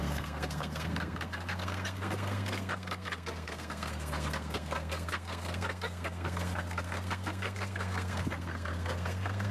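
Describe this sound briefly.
Caterpillar D4C crawler bulldozer working: its diesel engine runs at a varying pace, speeding up and dropping back several times.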